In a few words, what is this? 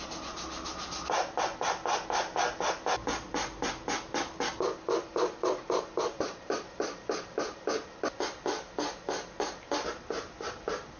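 pastel pencil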